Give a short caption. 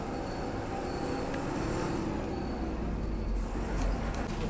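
GSRTC sleeper coach bus running along the road, a steady rumble of engine and tyres heard from on board.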